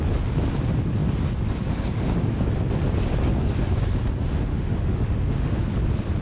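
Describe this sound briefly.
Steady wind noise on the microphone of a car-mounted GoPro, over the road and tyre rumble of the moving car.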